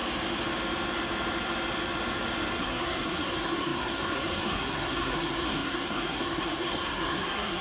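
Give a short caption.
Adicomp WIND 5-500 rotary screw air compressor running steadily: a constant mechanical drone with several steady whining tones.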